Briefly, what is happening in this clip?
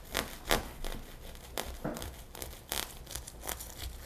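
Kitchen knife sawing through a sandwich wrapped in plastic cling film, the wrap crinkling and tearing with each stroke through the bread.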